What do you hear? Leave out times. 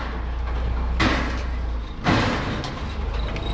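Vehicle engines running at a scrap yard, with a steady low rumble and many sharp knocks and clatters throughout.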